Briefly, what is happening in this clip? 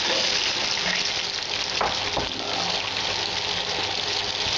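Breaded beef steaks sizzling as they shallow-fry in hot oil in a frying pan.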